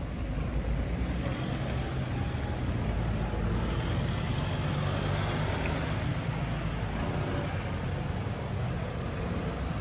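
An engine running steadily with a low rumble, amid outdoor traffic noise.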